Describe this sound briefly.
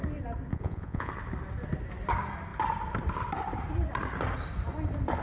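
Pickleball being played.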